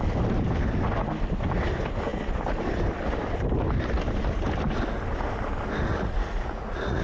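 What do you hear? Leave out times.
Wind rushing over the microphone of an electric mountain bike being ridden fast down a trail, with tyre and trail noise and scattered knocks and rattles from the bike.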